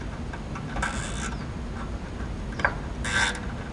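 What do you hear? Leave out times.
A few short scrapes and a sharp click from hands working the wiring at the capacitor inside an air conditioner condenser's control panel, over a steady low background rumble.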